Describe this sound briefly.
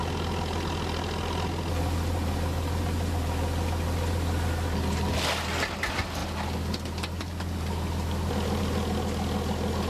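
A heavy engine running steadily with a low hum, under a loud rushing hiss.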